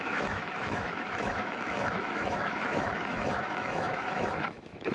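Ice auger driven by a cordless drill, boring through river ice with a steady whine and grinding; it stops abruptly near the end, followed by a few short knocks.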